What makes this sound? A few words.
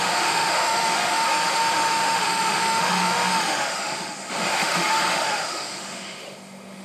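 blender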